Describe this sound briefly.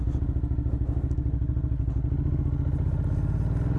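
Motorcycle engine running steadily.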